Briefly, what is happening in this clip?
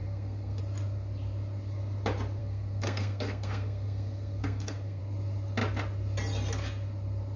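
Metal cake cups knocking and clinking against a stainless steel steamer's perforated tray as steamed cupcakes are lifted out one at a time: a dozen or so sharp, irregular clinks over a steady low hum.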